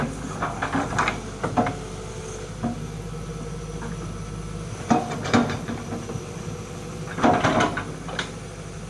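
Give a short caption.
Hitachi crawler excavator's diesel engine running steadily under load while it digs. The bucket gives repeated short knocks and scrapes as it bites into and dumps earth.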